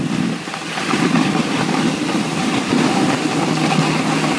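Wind and motion noise rushing over the microphone on a ski slope, with snow scraping under a moving snowboard and a few short knocks.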